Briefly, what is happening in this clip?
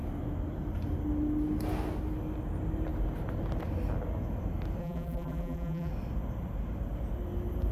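Steady low rumble inside a moving cable car cabin.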